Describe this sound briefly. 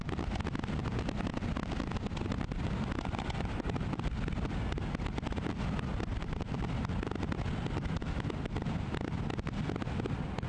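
Fireworks finale: a rapid, unbroken barrage of aerial shell bursts, loud and blending into a continuous deep rumble of cracks and booms.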